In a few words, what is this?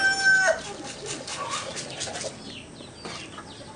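chicken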